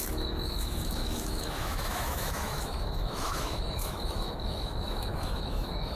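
Crickets chirping steadily in one unbroken high-pitched trill, over a low background rumble with a few soft rustles.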